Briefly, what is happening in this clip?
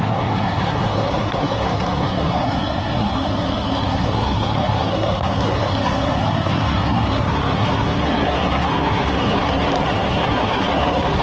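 Kenworth T800 truck tractor's diesel engine idling steadily.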